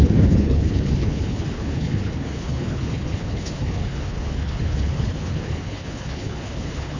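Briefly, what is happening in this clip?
Heavy rainstorm: a steady hiss of rain.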